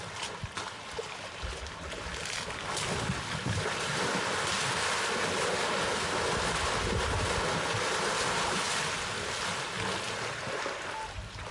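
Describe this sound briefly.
Elephants wallowing in a shallow mud pool: water and wet mud sloshing.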